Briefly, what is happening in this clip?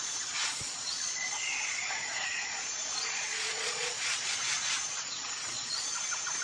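Outdoor nature ambience.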